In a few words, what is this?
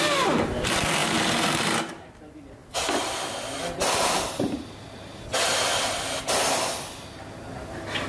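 impact wrench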